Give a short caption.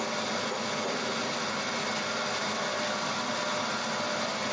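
Milling machine spindle running with a drill bit boring into an aluminium part held in a vise.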